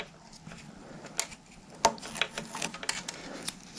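Small clicks, taps and rustles of hands working tape-wrapped cable ends against a bicycle frame, with a sharper click about two seconds in.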